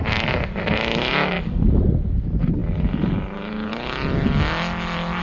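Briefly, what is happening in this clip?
Rally car's engine running at high revs on snow.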